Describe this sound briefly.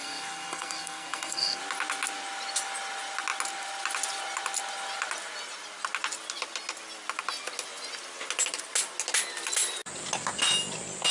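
Steel hand file scraping over a sonokeling (rosewood) machete handle in short, irregular strokes, with light metallic clicks and clinks.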